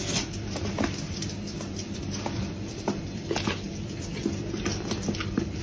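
Light, irregular clicks and scrabbling of a tiny pet's claws on a wooden floor as it plays around a large dog, over a low steady hum.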